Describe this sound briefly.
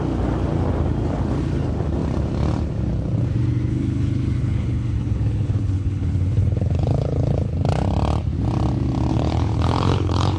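Quad bike (ATV) engines running and revving up and down on a snowy trail.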